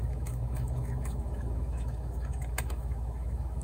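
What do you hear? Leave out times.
A cat crunching dry kibble from a bowl: a scatter of small, irregular crunches and clicks over a steady low rumble.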